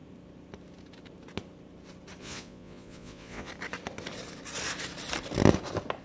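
Sheets of paper rustling and flapping as a page is turned over by hand, after a couple of light taps; the loudest flap comes near the end.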